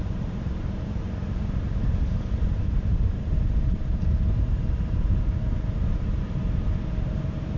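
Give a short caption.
Steady low rumble of passing road traffic.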